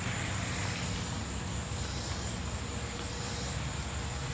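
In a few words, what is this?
motor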